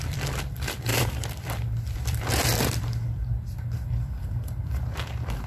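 Plastic rustling and crinkling as something is handled, with a louder crackle about a second in and a longer one about two and a half seconds in, over a steady low rumble.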